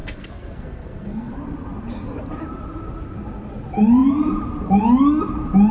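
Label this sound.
siren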